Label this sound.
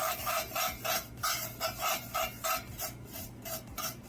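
spoon stirring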